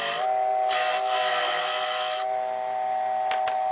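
Dremel Moto-Lathe Model 700's small electric motor running at steady speed with a whine, while a hand gouge cuts a spinning wooden dowel with a hissing scrape. The cutting stops about two and a half seconds in, leaving the motor running alone, and two quick clicks come near the end.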